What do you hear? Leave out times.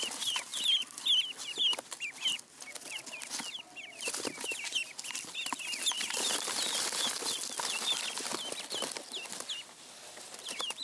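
A crowd of ducklings peeping constantly, many short high chirps overlapping.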